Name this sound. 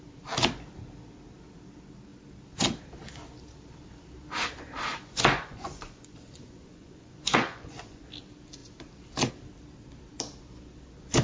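slime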